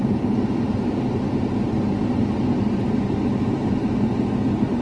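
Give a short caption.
Steady road and engine noise inside a moving car's cabin, a low even rumble with no distinct events.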